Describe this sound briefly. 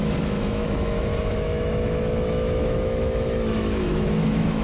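Aprilia Tuono V4 Factory's V4 engine at racing speed, heard from on board. Its revs climb and drop again and again, with stepped changes between them, over a steady rushing noise.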